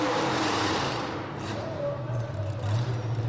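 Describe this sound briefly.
Light pro stock pulling truck's engine running flat out at steady high revs while it drags the weight-transfer sled.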